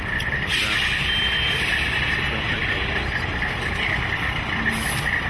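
Heavy trucks running on the highway, a steady low rumble, with short hissing bursts about a second in and again near five seconds in.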